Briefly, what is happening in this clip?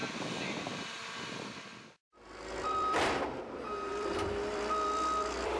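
A tracked carrier's engine running steadily.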